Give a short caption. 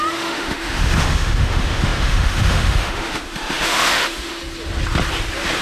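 Skis scraping over tracked snow with wind rushing across the microphone as the skier heads down a steep slope.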